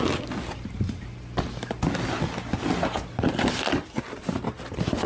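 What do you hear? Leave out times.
Hands handling packaging and opening a taped cardboard shipping box: irregular crinkling, scraping and tearing with scattered clicks and rustles.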